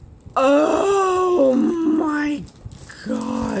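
A woman's drawn-out, wordless exclamations of delight, two long gliding vocal sounds with a short pause between them.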